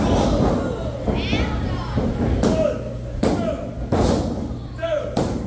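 A wrestling ring: four sharp slaps on the ring mat, under shouting from a small crowd. They fit a referee's pinfall count.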